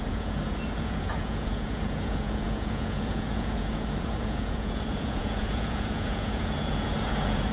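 Steady city traffic noise with a constant low engine hum.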